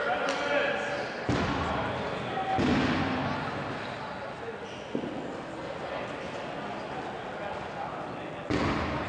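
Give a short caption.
Voices calling out across a large echoing gymnasium, with several sharp thumps of dodgeballs bouncing on the hardwood floor spread through.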